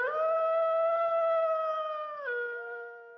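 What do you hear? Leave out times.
Wolf howling.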